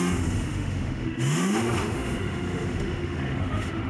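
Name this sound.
car engine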